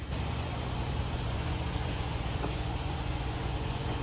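Diesel engine idling steadily and loudly, jumping in level about a third of a second in, then holding even.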